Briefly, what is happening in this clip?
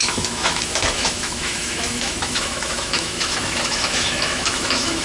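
Metal lathe turning with a home-made straddle knurling tool's two spring-loaded wheels rolling a fine knurl into a mild steel bar: a steady low hum with irregular light ticks and clicks.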